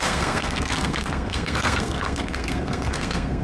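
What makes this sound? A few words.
packaging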